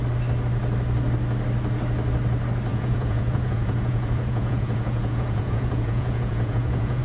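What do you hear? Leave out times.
Front-loading washing machines running with a steady low mechanical hum.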